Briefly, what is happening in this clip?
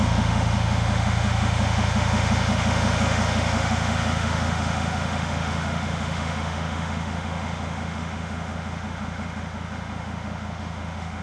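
A first-generation Sprinter van's diesel engine just after starting.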